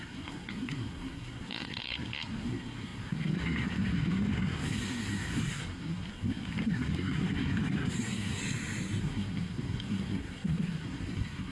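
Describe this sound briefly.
Scuba diver breathing through a regulator underwater.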